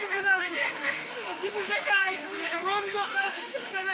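Speech: a woman talking loudly into a hand-held megaphone, with crowd chatter around her.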